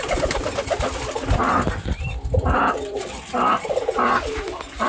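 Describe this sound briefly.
Transylvanian double-crested tumbler pigeons cooing: repeated short, low gliding calls from several birds.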